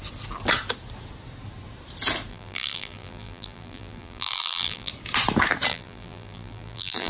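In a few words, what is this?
plastic capsule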